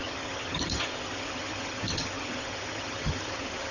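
Soft computer mouse clicks, one pair about a second in and another about two seconds in, over a steady background hiss.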